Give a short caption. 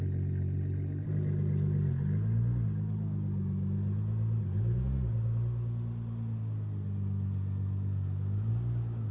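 Nissan GT-R R35 twin-turbo V6 engines running at low revs with a steady, deep exhaust drone.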